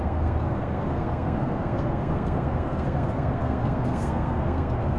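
Steady cabin noise of an airliner in flight: an even rush of engine and airflow noise with a low hum underneath and a few faint ticks.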